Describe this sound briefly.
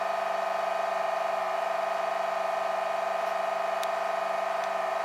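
A steady, even hum with many overtones that cuts in and out abruptly: the C63's V8 idling, heard from inside the car and sped up with the fast-forwarded footage.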